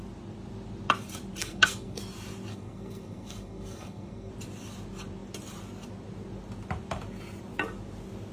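A wooden spatula scrapes ground hazelnut dough out of a stainless steel food-processor jug into a ceramic bowl. There are scattered sharp knocks of utensil on jug and bowl, the loudest about one and a half seconds in, and a few more near the end.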